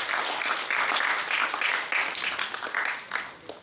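Audience applauding, fading away over the last second.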